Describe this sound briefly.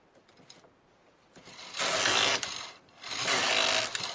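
Carriage of a Brother KH801 punch-card knitting machine pushed back and forth across the needle bed, knitting rows.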